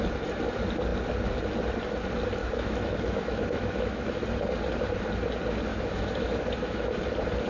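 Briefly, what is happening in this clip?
Electric kettle at a full rolling boil: water bubbling steadily inside with steam venting, just short of its automatic shut-off.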